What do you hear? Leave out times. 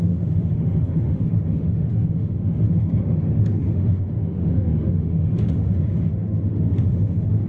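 Car driving on a sandy, unpaved desert track, heard from inside the cabin: a steady, loud low rumble of engine and tyres.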